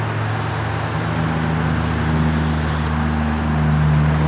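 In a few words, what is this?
traffic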